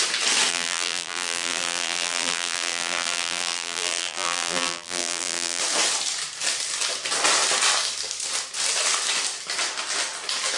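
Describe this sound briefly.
Clear plastic wrapping crinkling and rustling almost without a break as plastic-wrapped shelf parts are handled and pulled about.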